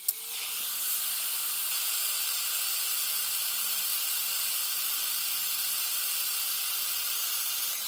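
Hand-held gas torch burning with a steady hiss while heating a copper pipe joint for brazing; the hiss comes on just after the start and cuts off abruptly near the end.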